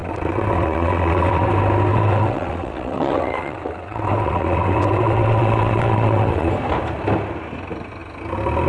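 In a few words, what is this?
backhoe loader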